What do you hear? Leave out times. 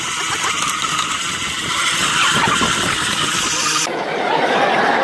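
Ice auger's motor running steadily while the auger bit spins in its hole in the ice, with a few knocks.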